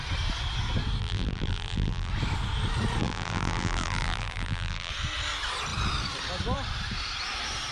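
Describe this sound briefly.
Radio-controlled cars driving round an asphalt course, their motors whining and swooping up and down in pitch as they speed up and slow down, over a steady low rumble.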